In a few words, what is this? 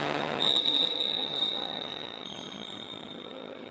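whistle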